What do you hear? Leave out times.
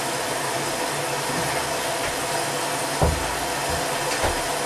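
Whirlpool Primo 1406 UM washing machine taking in water for its rinse.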